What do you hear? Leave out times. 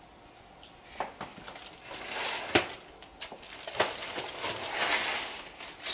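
Oven door and wire oven racks being handled.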